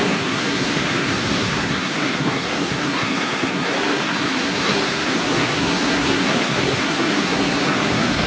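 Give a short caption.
River water rushing over bedrock ledges in a steady rush.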